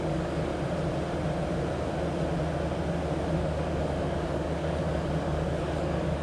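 Airliner cabin noise in cruise flight: a steady deep drone of engines and rushing air, unchanging throughout.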